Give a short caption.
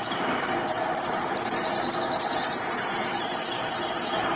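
Steady outdoor nature ambience.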